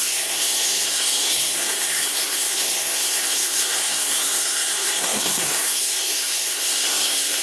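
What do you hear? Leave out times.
Handheld electric angle grinder grinding and shaping wood: a continuous rasping hiss of the disc on the wood, over a motor whine that wavers in pitch, with a few brief knocks as the disc touches on.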